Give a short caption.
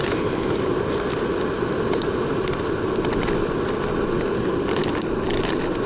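Backpacking canister stove burner running with a steady rush.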